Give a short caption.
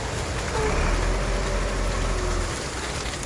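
Concrete mixer truck's diesel engine running steadily with the drum turning, as wet concrete slides down the chute and drops into the trench.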